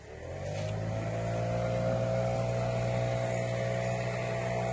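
An engine revs up over about a second and a half and then runs at a steady high speed. It breaks off abruptly near the end.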